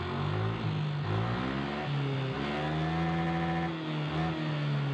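Yamaha NMAX's single-cylinder liquid-cooled scooter engine revved by the throttle, the revs climbing for about three seconds and then easing back down. Its knocking rattle gets faster and louder as the revs rise rather than disappearing, which the mechanic takes as a sign that the fault likely lies in the cylinder head or block rather than the CVT.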